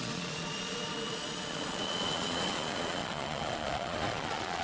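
Jet fighter engine at full afterburner during a take-off run on a carrier deck: a rush of noise with a slowly rising whine, building louder toward the end.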